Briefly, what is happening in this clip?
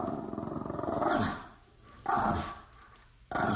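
French bulldog growling in four drawn-out bursts, the first the longest.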